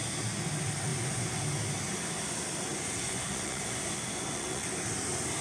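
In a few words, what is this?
SUV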